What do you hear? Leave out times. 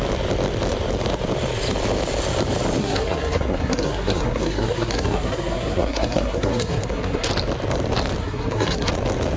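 Steady wind rush buffeting a bike-mounted camera's microphone while riding at speed in a pack of road cyclists.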